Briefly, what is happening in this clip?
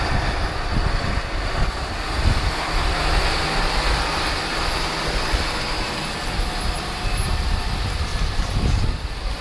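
John Deere 8370RT track tractor's diesel engine running as it pulls a Kinze 1500-bushel grain cart past on rubber tracks: a steady, loud machine noise.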